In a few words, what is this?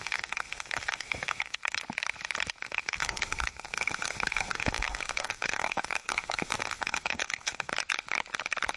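rain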